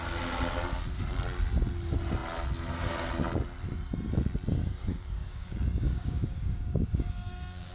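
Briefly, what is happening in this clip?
Electric RC helicopter's brushless motor and rotor head (Scorpion HKIII-4035 500kv on 12S) finishing its spool-up.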